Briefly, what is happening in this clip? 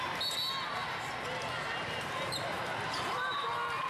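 Echoing hubbub of a large sports hall during indoor volleyball play: many voices of players and spectators, volleyballs being struck and bouncing, and several short sneaker squeaks on the court floor.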